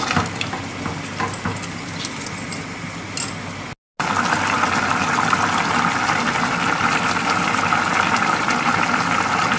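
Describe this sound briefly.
Korean spicy chicken stew boiling in a pot, with a steady bubbling hiss and scattered pops.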